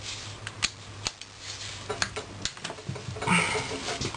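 Socket ratchet and hand tools clicking and tapping on the valve body of a 4L80E automatic transmission: scattered single sharp clicks, with a short scraping rustle about three seconds in.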